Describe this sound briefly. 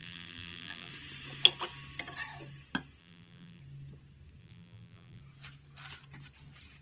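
Oats shorba simmering in a pan and stirred with a metal spoon.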